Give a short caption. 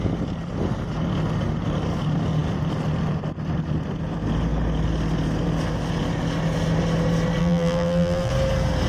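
M109 self-propelled howitzer driving at speed on a dirt track: its diesel engine runs with a steady drone over the clatter of its tracks, mixed with the rumble of the filming car on the same dirt road.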